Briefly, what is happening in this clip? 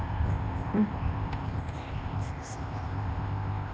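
Lakeside outdoor ambience.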